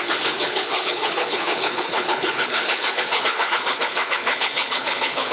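Steam locomotive under way, chuffing at a quick, even beat of about six exhausts a second.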